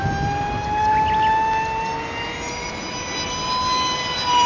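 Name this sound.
RC airplane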